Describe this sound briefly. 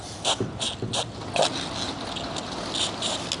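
Aerosol spray paint can with a thin-line needle cap hissing in a string of short bursts as crack lines are sprayed.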